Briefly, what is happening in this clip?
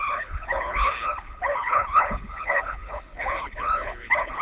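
A team of sled dogs in harness yelping and barking, many high calls overlapping without pause.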